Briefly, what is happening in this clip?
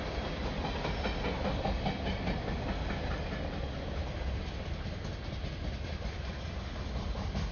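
Freight cars of a long CSX manifest train rolling past close by: a steady rumble of steel wheels on the rails, with the clickety-clack of the wheelsets over the rail joints.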